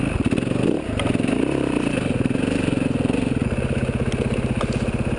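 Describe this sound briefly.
Enduro dirt bike engine, heard from a helmet-mounted camera, revving up and down as the bike is ridden over rough ground.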